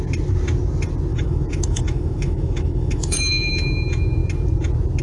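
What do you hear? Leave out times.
Car idling at a standstill, heard inside the cabin as a steady low rumble, with the left turn-signal indicator clicking at an even pace.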